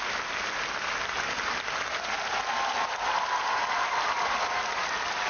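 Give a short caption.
Large concert audience applauding.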